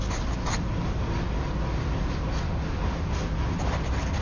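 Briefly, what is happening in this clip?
Tram running, heard from inside the car: a steady low rumble with rattles and clicks over it.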